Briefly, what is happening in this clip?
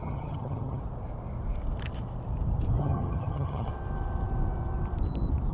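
Steady low wind rumble on the microphone.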